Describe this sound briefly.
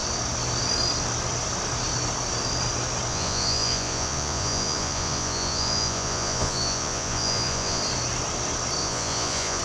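Crickets chirping steadily in a continuous chorus, over a steady low hum, with a couple of faint knocks.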